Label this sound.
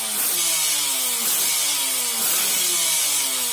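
motorcycle exhaust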